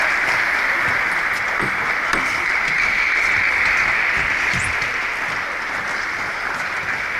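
Arena crowd applause and chatter, a steady hiss that fades slowly, with two sharp clicks about one and a half seconds in.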